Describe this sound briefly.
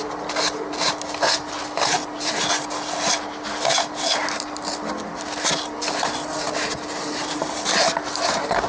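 Foam sponge rubbing and dabbing acrylic paint onto a plastic bottle, in irregular short scratchy strokes with clicks and crackles from the handled plastic.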